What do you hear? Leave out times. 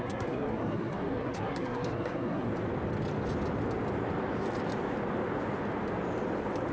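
Steady rumble and hum of a large container ship's engines and machinery as it passes, with scattered faint ticks over the top.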